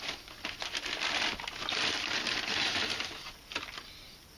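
Lay's potato chip bag crinkling as a hand rummages inside it for a chip, loudest about two seconds in.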